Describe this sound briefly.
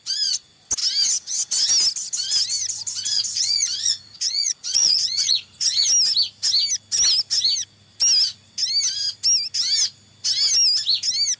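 Excited chattering of kolibri ninja (van Hasselt's sunbird) mixed with calls of the sogok ontong (little spiderhunter), a dense, fast stream of short, high, arched chirps and sharp ticks. It is a looped lure recording of agitated calls, played to draw sunbirds, spiderhunters and other small birds in.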